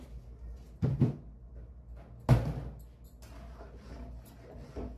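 Steel ladle knocking against a steel kadai as paneer gravy is stirred: two sharp knocks about one and two and a half seconds in, the second the loudest, then softer stirring sounds and a lighter knock near the end.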